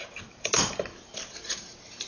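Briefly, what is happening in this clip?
Scissors snipping through flat reed basket stakes, cutting each one flush with the top row of weaving.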